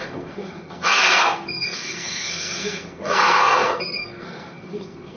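Heavy breathing of an athlete hanging on a pull-up bar during a long timed set: two loud, forceful breaths, about a second and a half and about three and a half seconds in, with a softer breath between them.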